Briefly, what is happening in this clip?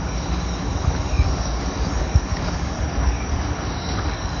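Night insects chirping.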